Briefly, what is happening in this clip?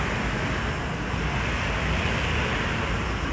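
Steady rushing background noise with a low rumble and no distinct events.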